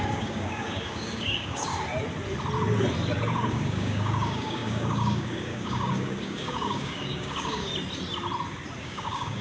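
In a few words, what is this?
bird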